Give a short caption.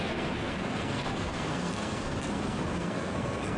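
Small sea waves washing against a rocky shore.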